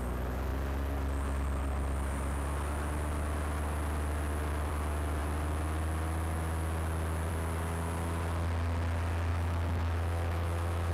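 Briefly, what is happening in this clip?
Paramotor engine and propeller in flight, heard over wind rushing on the microphone.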